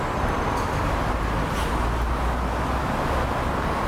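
Steady low rumble of road traffic and vehicle engines, with an even hiss above it.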